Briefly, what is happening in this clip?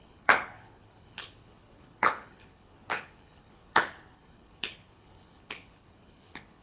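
Small hand cymbals struck in a rhythm to keep time for dance, each stroke ringing briefly.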